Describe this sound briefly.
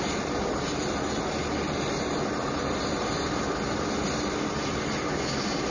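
The Rolls-Royce AE 2100 turboprop engines of a C-130J Super Hercules running on the ground during start-up, their six-bladed propellers turning. A steady rushing engine noise with a constant high turbine whine over it.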